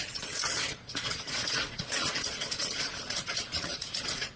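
Clear plastic pattern sleeves crinkling as they are handled and leafed through, in quick irregular crackles that are loudest about two seconds in.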